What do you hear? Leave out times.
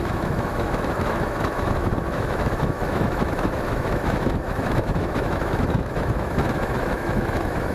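Yamaha DragStar Classic's V-twin engine running steadily at road speed, mixed with wind rush on the microphone.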